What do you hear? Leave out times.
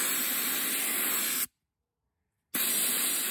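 Hand-held gravity-feed soda blaster firing regular baking soda with compressed air at a painted steel wheel to strip glue residue. Two bursts of loud, even hiss.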